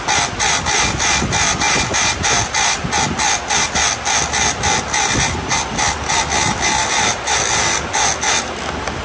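Quick, even metallic strokes or clicks, about three a second, that stop about eight and a half seconds in: hand work on a chainsaw chain.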